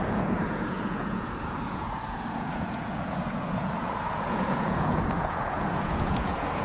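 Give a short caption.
A 2006 GMC pickup truck driving across a wet gravel lot toward the camera and pulling up alongside. Its engine and tyre noise grow steadily louder as it nears, and are loudest shortly before it stops beside the camera.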